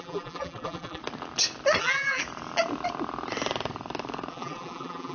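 Cat meowing: a short call at the start and a longer, stronger one about one and a half seconds in, with small chirps between. Under the calls runs the steady buzz of a percussion massage gun pressed against the cat.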